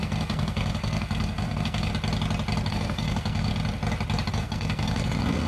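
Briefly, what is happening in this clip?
Built 124-cubic-inch V-twin of a 2014 Harley-Davidson Street Glide, with big-lift cams, idling through a Dragula 2 exhaust.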